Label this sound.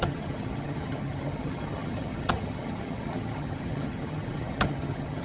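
computer mouse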